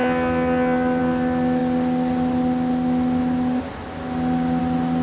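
A loud, steady horn-like tone made of several pitches sounding together. It is held for about four seconds, breaks off briefly, and sounds again.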